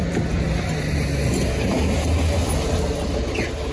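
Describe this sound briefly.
A motor vehicle's engine running nearby as a steady low rumble, with a few faint clicks and scrapes as an LED headlight bulb is turned in its headlight housing.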